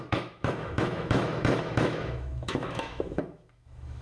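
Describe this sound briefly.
Hammer tapping on a screwdriver to seat a master link on a mini bike's roller chain: three light taps.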